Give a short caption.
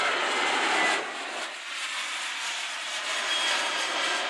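Southwest Boeing 737-700 taking off on its two CFM56 jet engines. A steady jet noise runs during the takeoff roll.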